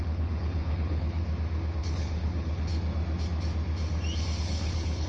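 Metrolink EMD F125 diesel locomotive standing and idling, its engine a deep, evenly pulsing throb. Short hisses of released air come about two seconds in and again around three and a half seconds, then a longer hiss for about a second near the end.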